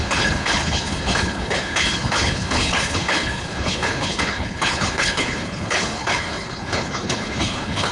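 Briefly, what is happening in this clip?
Freight train wagons rolling past on jointed track.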